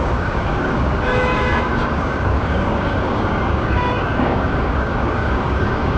Bosque Izquierdo, Bogotá, Colombia - LA Calle 19 con 3 entre un edificio.
En el centro de Bogotà.
Distrito Capital de Bogotá, Colombia, 24 May 2013, ~06:00